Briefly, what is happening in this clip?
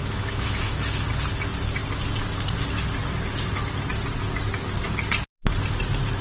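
Batter-coated potato slices deep-frying in hot oil: a faint, steady sizzle with scattered crackles and pops.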